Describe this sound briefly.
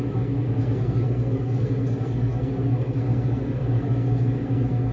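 A machine's steady low hum with an even pitch throughout.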